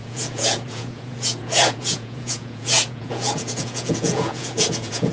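Paintbrush stroking across a large stretched canvas: faint, dry swishes, spaced out at first, then a quicker run of short strokes from about three seconds in.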